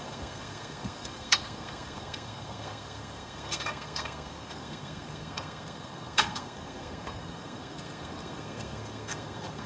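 Hard cricket-ball knocks: two sharp loud ones about five seconds apart, with fainter clicks between, over a low steady hum.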